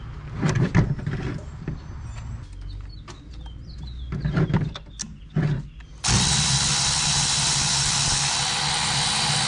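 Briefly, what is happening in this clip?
A few knocks and clinks of alternator parts being handled.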